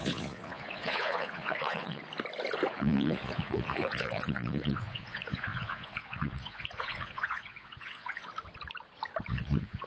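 Water trickling and dripping around a kayak paddle, with small irregular splashes as the blade dips into the water.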